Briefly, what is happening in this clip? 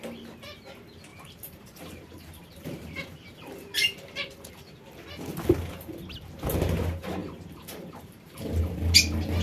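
Birds in an aviary.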